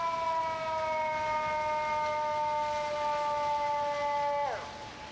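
Fire truck air horn held in one long blast, a two-note chord whose pitch sags slowly, then drops and cuts off about four and a half seconds in, leaving street traffic noise.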